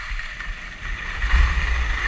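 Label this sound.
skis on snow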